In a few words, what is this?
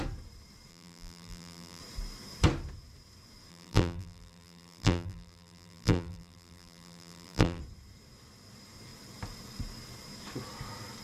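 knife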